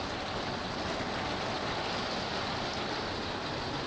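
Rain and wind of a huge storm, a steady rushing noise.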